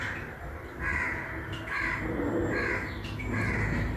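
A crow cawing repeatedly, about five harsh calls roughly a second apart, over a steady low background hum.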